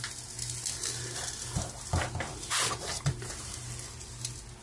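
Paper sheet rustling as it is handled and folded back off a diamond painting canvas: a few soft rustles and taps, the loudest a short swish a little past halfway.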